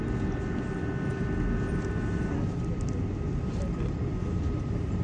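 Airbus A330-200 cabin noise while rolling on the runway after touchdown: a loud, steady low rumble with a steady engine whine, several of whose higher tones drop away about two and a half seconds in, leaving a single tone.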